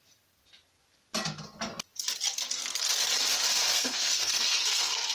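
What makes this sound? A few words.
aluminium foil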